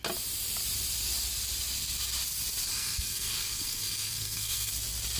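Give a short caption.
Aloo paratha sizzling in melted fat on a flat tawa griddle.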